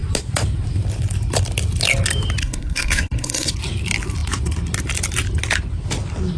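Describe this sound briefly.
Cleaver chopping garlic and green onions on a wooden chopping board. A few scattered chops.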